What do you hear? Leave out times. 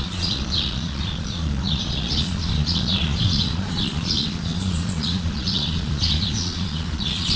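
Many birds chirping at once, a dense run of short, high chirps over a steady low hum.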